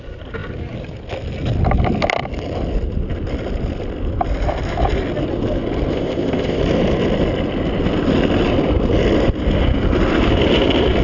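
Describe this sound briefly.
Freebord's wheels rolling fast over asphalt, a rough steady rumble heard from a camera mounted low on the board.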